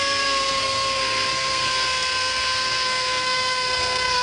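Pneumatic air ratchet running continuously, driving a cylinder-head bolt down on a GM LS V8: a steady whine over air hiss, sagging slightly in pitch as the bolt draws in.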